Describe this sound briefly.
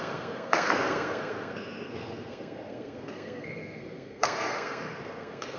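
Badminton rackets striking the shuttlecock in a rally.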